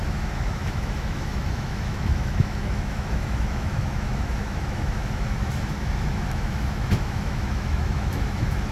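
Steady cabin noise inside a Boeing 787-9 airliner: an even low rumble with a hiss over it, and a couple of faint clicks.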